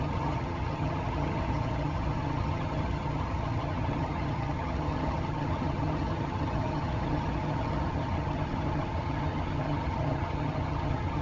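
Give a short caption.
Volvo B9R coach's nine-litre six-cylinder diesel and road noise heard from inside the passenger cabin while running at a steady pace: a steady low drone with no gear changes.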